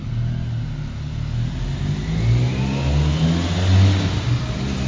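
Benelli 502 C's parallel-twin engine through its stock exhaust, running at idle and then revved once: the pitch climbs from about two seconds in to a peak around four seconds, then eases back.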